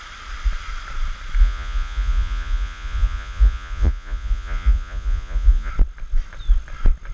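Running footfalls on a rocky dirt trail, heard as steady low thuds through a body-mounted camera, with wind buffeting the microphone. A small stream trickles over rocks at first and fades out about three or four seconds in, after which sharper footstep knocks stand out.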